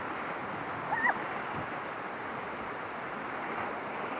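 Whitewater rapids rushing steadily around a raft, with one short, high wordless yelp from a rafter about a second in.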